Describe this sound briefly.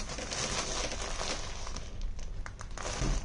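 Plastic and paper bakery packaging crinkling and rustling in bursts, with short pauses between, as items are lifted out of a shopping bag and set down on a table.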